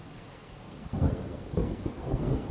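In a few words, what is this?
thunder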